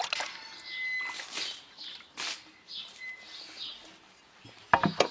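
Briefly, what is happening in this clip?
Water poured from a clay jug into an aluminium basin, splashing and trickling while hands rinse peeled potatoes in it, with a couple of sharp knocks against the basin. Before the pouring begins, birds chirp faintly.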